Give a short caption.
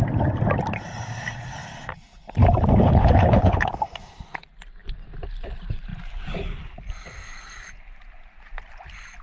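Water sloshing and gurgling around a scuba diver swimming at the surface, in irregular bursts, with breathing between them.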